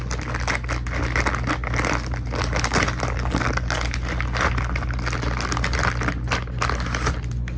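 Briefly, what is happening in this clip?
Packaging of a front axle seal kit being opened by hand.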